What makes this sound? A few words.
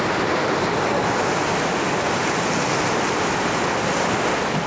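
ocean waves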